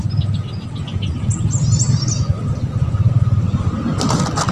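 Small birds chirping with short, quick high calls, mostly in the first half, over a low wind rumble on the microphone. A few brief clicks about four seconds in.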